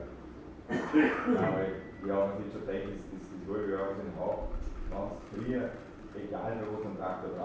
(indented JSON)
{
  "title": "ulrichsberg, autohaus krendel - atmo »schaufensterstück«, peter ablinger: »landschaftsoper ulrichsberg«, V. akt",
  "date": "2009-06-13 15:30:00",
  "latitude": "48.68",
  "longitude": "13.91",
  "altitude": "626",
  "timezone": "Europe/Berlin"
}